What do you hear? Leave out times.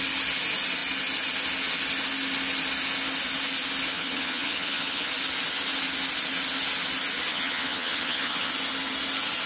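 CNC oxy-fuel cutting torch burning through steel plate: a steady hiss of the cutting jet.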